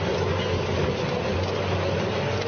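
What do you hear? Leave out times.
Heavy machine running steadily: a constant whine with dense clicking and clattering throughout, without a break.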